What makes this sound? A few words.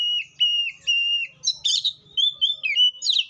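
magpie-robin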